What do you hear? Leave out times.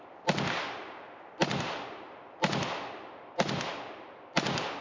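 An Izhevsk-kit AKM rifle in 7.62x39 firing a magazine of mixed ammunition.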